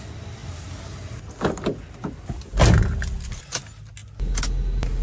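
A few clicks and rattles, then a loud car-door thump about halfway through. Near the end a steady low car engine hum sets in abruptly.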